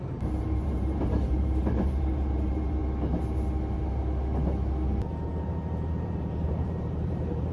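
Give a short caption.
Running noise of the Tango no Umi diesel railcar heard inside the passenger cabin: a steady low rumble with faint humming tones. The sound changes abruptly a few times.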